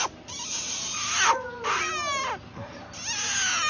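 Alaskan malamute puppy giving a series of short whining cries, each sliding down in pitch, about four in all.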